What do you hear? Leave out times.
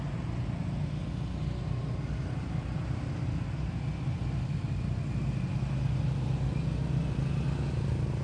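Steady low rumble of a motor vehicle engine running.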